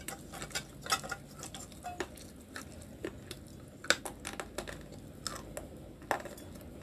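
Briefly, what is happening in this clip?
Close-up crunching and chewing of hard grey clay chunks (nakumat), with many short sharp crunches all through.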